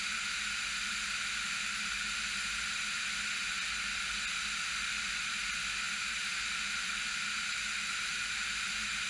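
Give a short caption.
Diamond DA40 NG light aircraft's turbo-diesel engine and propeller droning steadily in cruise flight.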